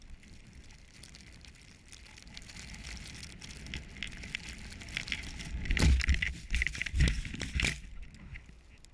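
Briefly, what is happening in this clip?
A snowboard sliding and scraping over snow.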